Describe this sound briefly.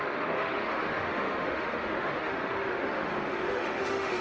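NASCAR Cup stock cars' V8 engines running around the track.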